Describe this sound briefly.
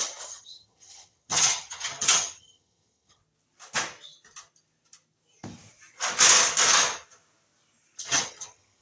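Handling noise from an aluminium stepladder being shifted into place and climbed: a string of irregular knocks and scraping rustles.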